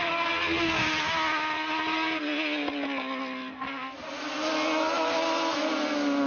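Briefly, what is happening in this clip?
Formula Outeda MK-IV single-seater racing car's engine revving hard through the gears, its pitch climbing with each gear and dropping sharply on lift-off and downshifts for the bends. The engine is heard over several passes, with a few abrupt breaks where the sound is cut.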